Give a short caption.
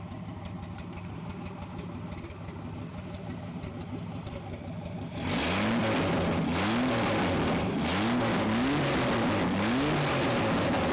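Freshly swapped AMC 258 (4.2 L) carbureted straight-six running on open headers with no exhaust. It idles steadily.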